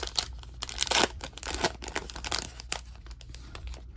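Foil wrapper of an Upper Deck hockey card pack being torn and peeled open, crinkling as the stack of cards is pulled out. The crackling is busiest in the first three seconds, then thins out.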